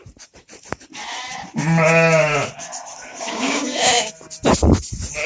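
Sheep bleating: a long wavering bleat about two seconds in, a fainter call around four seconds, and another starting near the end. Around five seconds a few sharp, close bumps and rubs as a lamb noses the phone.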